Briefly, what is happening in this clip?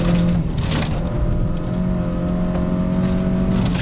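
Volvo rally car's engine running hard under load, heard from inside the cabin.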